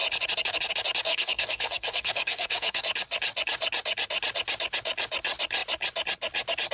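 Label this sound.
scraping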